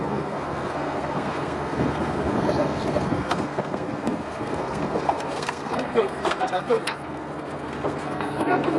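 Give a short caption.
A fishing boat's engine running steadily at sea, with scattered knocks on the boat and brief bits of voices.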